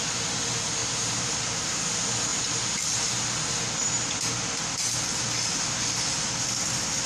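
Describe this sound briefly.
Stick welding: the electrode arc gives a steady crackling hiss, over a steady low machine hum.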